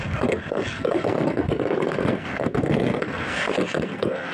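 Aerial fireworks display bursting: a rapid, unbroken string of bangs and crackles over a low rumble.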